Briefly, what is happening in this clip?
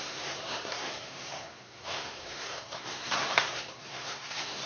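A thin protective guitar cover rustling and crinkling, on and off, as an electric guitar is slid out of it and the cover is put down.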